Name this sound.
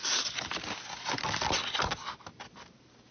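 paper pages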